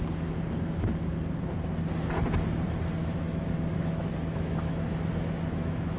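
Steady low engine hum under a haze of wind noise, with faint knocks about a second in and again about two and a half seconds in.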